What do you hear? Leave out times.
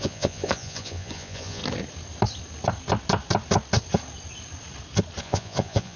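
Steel cleaver chopping small red onions on a wooden chopping board.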